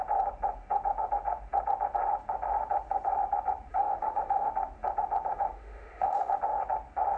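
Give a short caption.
A 10 GHz rain scatter signal received in USB on a Yaesu transceiver's speaker.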